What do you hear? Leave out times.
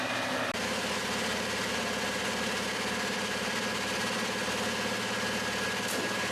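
Heavy diesel engine of a race truck idling steadily.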